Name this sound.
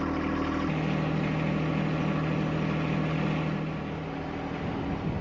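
tractor engine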